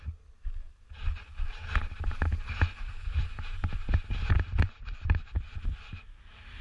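Running footsteps crunching on packed snow, about three a second, with wind buffeting the microphone: a paraglider pilot's launch run downhill. The steps stop about five and a half seconds in as he lifts off, leaving a steadier rush of air.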